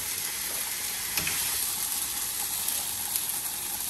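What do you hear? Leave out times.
Chicken breasts sizzling in a frying pan as they are lifted out, a steady frying hiss with a few faint clicks of the utensil.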